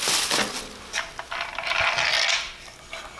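Bubble wrap rustling and crinkling as an LED light bar is pulled out of it and handled, with a few light clicks and knocks. A swell of rustling builds about two and a half seconds in and stops sharply.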